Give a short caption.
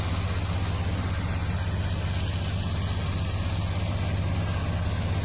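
Vertical bandsaw mill running steadily with a low, constant drone, its band blade cutting sengon wood.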